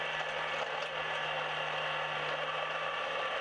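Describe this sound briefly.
Dirt-track race car's engine running hard, heard from inside the cockpit with a mechanical rattle, its pitch rising and falling a few times through the laps.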